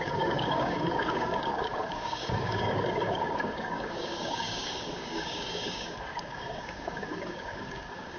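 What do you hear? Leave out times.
Scuba diver's regulator breathing heard underwater.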